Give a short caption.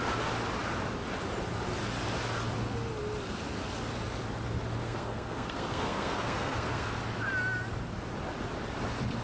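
Wind buffeting the microphone over waves washing along the shore, with a low steady hum from a passing boat's engine.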